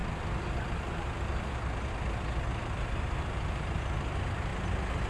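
Steady road-traffic noise with a low engine rumble.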